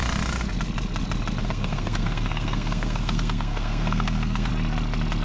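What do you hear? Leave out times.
A drag-tuned 116cc underbone motorcycle engine running at low revs, loud and steady.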